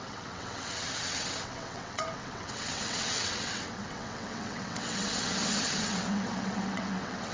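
Ceramic serving plate being slid round in short turns on a textured table mat: four soft scraping hisses of about a second each, with one small click a little over one and a half seconds in.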